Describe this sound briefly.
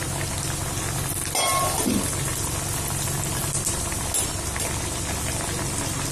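Oil bubbling and frying steadily around pieces of methi roll dough deep-frying in a kadai.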